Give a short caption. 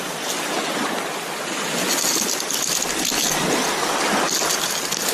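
Waves washing on a pebble shore and wind on the microphone, a steady rush, with scattered short clicks and scrapes of gear being handled on the gravel.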